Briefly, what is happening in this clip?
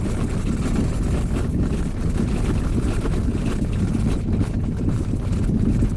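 Car interior noise while driving slowly off a ferry down a steel ramp.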